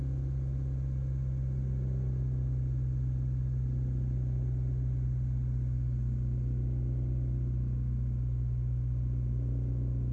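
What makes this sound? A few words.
car engine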